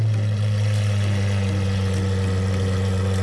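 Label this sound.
car engine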